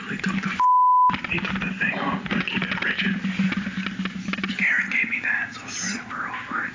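A censor bleep: one steady high beep about half a second long, about half a second in, replacing the audio entirely, amid men's conversation.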